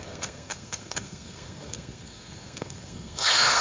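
A few faint crackles and clicks, then about three and a half seconds in a fire-heated rock goes into the water in a birch bark bowl and sets off a sudden loud steam hiss that keeps going.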